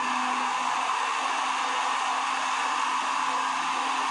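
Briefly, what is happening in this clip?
Electric hot air gun running.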